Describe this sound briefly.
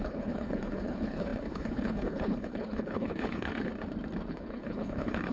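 Two-stroke AM6-type motorized-bike engine, fitted with a CNC cylinder and 49 mm piston, running steadily under way.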